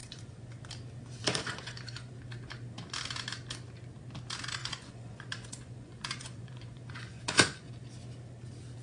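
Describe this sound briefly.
Desk crafting sounds: a pen scratching on paper.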